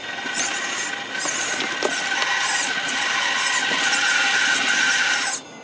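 RC rock crawler's electric motor and geartrain whining steadily under load as the truck drives onto the rocks, cutting off about five and a half seconds in, followed by a few short bursts of whine.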